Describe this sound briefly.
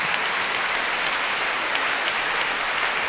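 Audience applauding.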